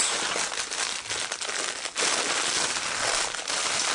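Clear plastic packaging crinkling and rustling as a rug is pulled out of its bag, with a brief lull about two seconds in.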